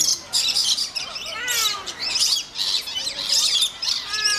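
A flock of lorikeets screeching and chattering: harsh, high calls overlapping one another almost without a break, with a few falling calls about one and a half seconds in.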